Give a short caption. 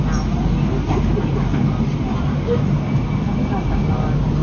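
Steady low hum inside a BTS Skytrain car standing at a station platform, with faint voices.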